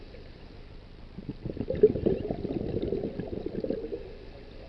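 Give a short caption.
Scuba divers' exhaled breath bubbling out of the regulator underwater, in a slow breathing rhythm.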